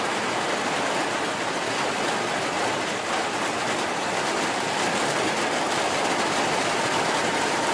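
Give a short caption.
Heavy rain falling steadily.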